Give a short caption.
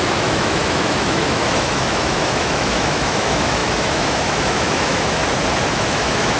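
Steady rush of the Aira Force waterfall: an even noise of falling water with no breaks.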